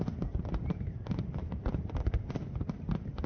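Fireworks crackling: a dense, continuous run of sharp cracks, many per second, over a low rumble.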